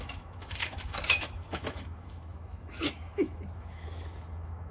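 A handful of sharp clicks and scrapes of a lug wrench being worked on the car's wheel nuts, the loudest about a second in, with a brief falling squeak about three and a half seconds in, over a steady low hum.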